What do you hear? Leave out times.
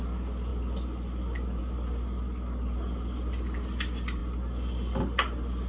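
Eggs being cracked into a mixing bowl: scattered light taps and clicks of shell against the bowl rim and the counter.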